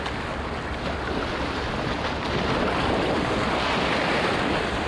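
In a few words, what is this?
sea waves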